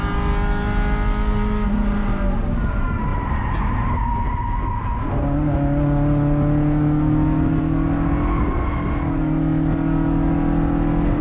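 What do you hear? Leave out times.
Race car engine at high revs, heard inside the stripped, roll-caged cabin, its note shifting in pitch a few times.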